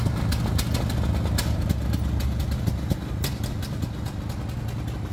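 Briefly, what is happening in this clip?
1998 Polaris Big Boss 500 6x6 ATV engine running as the machine drives across gravel, with scattered sharp clicks of gravel under the tyres. It gets a little quieter as it pulls away.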